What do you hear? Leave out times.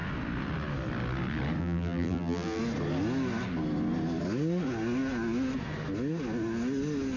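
Yamaha YZ250 two-stroke motocross bike's engine revving hard through the gears, its pitch climbing in several quick rising sweeps and dropping back as the rider rolls off and shifts, over steady wind rush on a bike-mounted camera.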